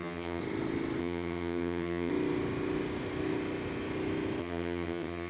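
Large V-twin adventure motorcycle running at a steady cruise on a gravel track, with tyre and wind noise over the engine.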